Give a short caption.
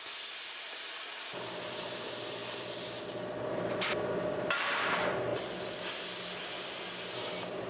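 Oxy-fuel cutting torch hissing steadily as it cuts through rusty steel.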